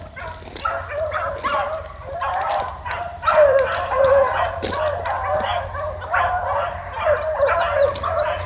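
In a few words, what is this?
beagle pack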